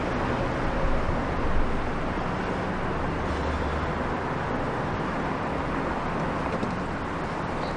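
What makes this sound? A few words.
vehicle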